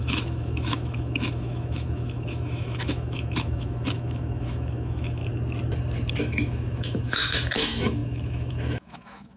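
Close-up crunching and chewing of crispy air-fried chicken: irregular crisp crackles over a steady low hum. A few loud sharp clicks come about seven seconds in, and the sound stops abruptly near the end.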